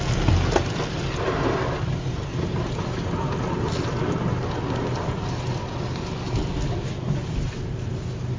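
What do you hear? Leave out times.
A car's steady low engine and road hum heard from inside the cabin as it rolls slowly out of an automatic car wash.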